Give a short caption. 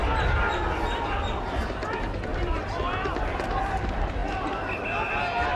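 Crowd at an Australian rules football match shouting and calling out, many voices overlapping with a few drawn-out yells, over a steady low rumble.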